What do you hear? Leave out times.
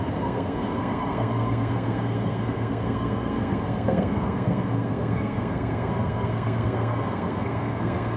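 Electric commuter train running along the line, heard from inside the driver's cab.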